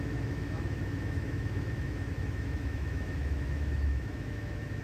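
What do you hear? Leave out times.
LiAZ-5292 city bus under way, heard from inside the passenger cabin.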